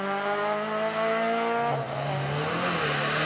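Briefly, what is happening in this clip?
Rally car engines revving hard.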